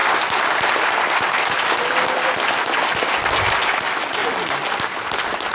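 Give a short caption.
Audience applause.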